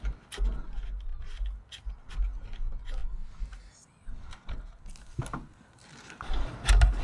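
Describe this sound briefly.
Hands working a roof fan's wiring through a hole and setting the fan down: scattered scrapes, rustles and clicks.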